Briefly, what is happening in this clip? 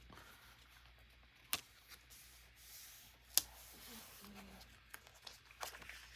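A paper sticker being pressed and rubbed down by hand onto a journal page.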